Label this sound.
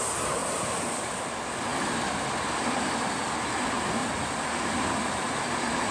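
train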